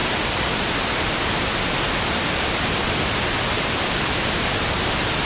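Steady hiss of a recording's background noise, with one brief faint click about four and a half seconds in.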